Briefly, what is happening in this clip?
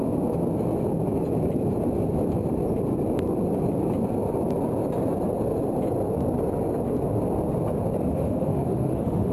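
Narrow-gauge railway wagon rolling along the track: a steady, loud rumble of wheels on rails, with a few sharp clicks.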